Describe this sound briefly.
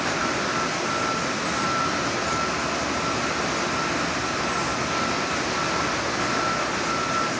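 EFI VUTEk HS100 Pro UV LED wide-format printer running: a steady machine rush and hum.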